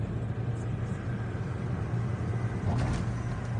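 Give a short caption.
Road noise inside a moving car's cabin: a steady low drone of engine and tyres on the road.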